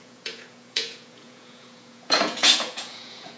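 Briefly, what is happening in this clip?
Hand-turned pepper mill grinding over a bowl.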